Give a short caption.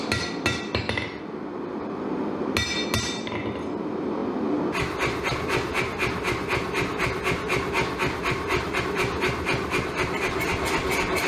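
Hand hammer ringing on a steel anvil in a few short groups of blows.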